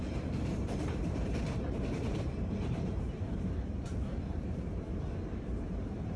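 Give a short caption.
Subway car in motion, heard from inside: a steady, loud rumble and rattle of the train running along the track, with a few sharp clacks.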